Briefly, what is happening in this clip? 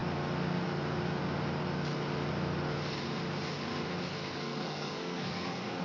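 Chipper-shredder running steadily with a constant hum while dry coconut fronds are fed in and chopped by its blades.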